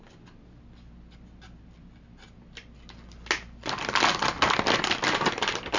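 Plastic lure packaging being handled: light clicks of a plastic clamshell, a sharp snap about three seconds in, then loud crinkling of a plastic lure bag from about three and a half seconds in.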